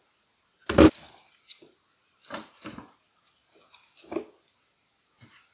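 Kitchen handling sounds: one sharp knock about half a second in, then a few softer taps and scrapes.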